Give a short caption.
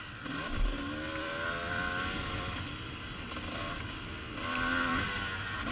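Dirt bike engine under way, its pitch climbing again and again as the throttle is opened and dropping back as it eases off. A few sharp thumps are heard.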